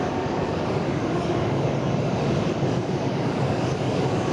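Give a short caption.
12-car Shinkansen train pulling out and picking up speed past the platform: a steady rumble of wheels and running gear.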